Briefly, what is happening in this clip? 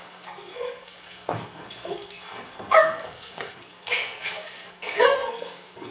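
A dog whining and yipping in short calls, several times over.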